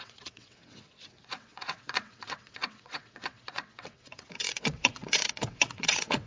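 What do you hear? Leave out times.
Ratchet wrench clicking in quick runs as nuts are tightened onto the brake booster's mounting studs.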